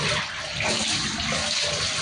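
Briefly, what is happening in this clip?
Water sloshing and splashing as empty plastic 1.5-litre bottles are rinsed by hand in a basin of water.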